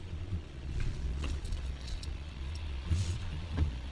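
Low, steady rumble of a car heard inside its cabin.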